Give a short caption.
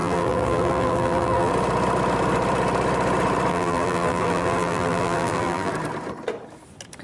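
Electric sewing machine running steadily as it stitches in the ditch through the layers of a patchwork quilted cushion top.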